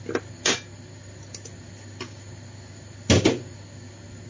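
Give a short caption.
Irregular clinks and knocks of ceramic and glass kitchenware being handled during pour-over coffee making, about seven in all.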